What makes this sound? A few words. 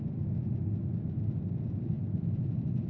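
airplane cabin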